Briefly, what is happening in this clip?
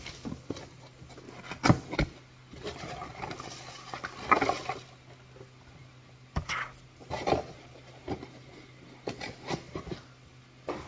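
Cardboard Funko Pop window boxes being handled and set down on a table, giving a string of sharp knocks and taps.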